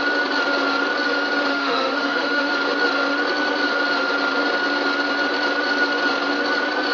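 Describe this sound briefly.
SHARDOR electric conical burr coffee grinder running as its stainless steel burrs grind whole coffee beans from the hopper, dosing for six cups at a medium, drip-range grind setting.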